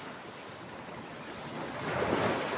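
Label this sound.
sea waves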